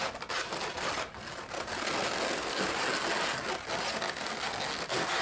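Latex twisting balloons (160s) rubbing against each other and against the hands as the nozzle ends are tucked into the pinch twists of the frill. A continuous dense rubbing noise that dips briefly a couple of times.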